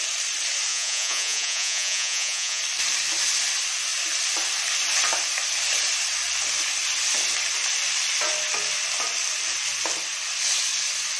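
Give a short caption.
Chopped tomatoes, onion and garlic frying in oil in a stainless steel kadai: a steady sizzle, with a wooden spatula stirring and scraping against the pan.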